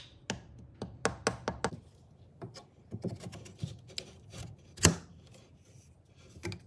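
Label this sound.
power drill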